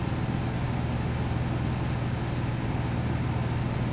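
Steady low hum with a faint even hiss: background room noise, with no change throughout.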